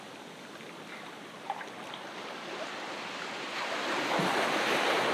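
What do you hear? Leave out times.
Ocean surf breaking on a beach.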